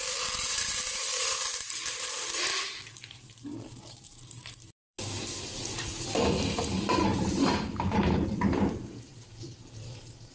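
Butter sizzling in a pot as popcorn kernels are tipped in, the sizzle loud for about three seconds and then dying down. After a short break, a glass pot lid is handled and set on the pot with a few clattering knocks.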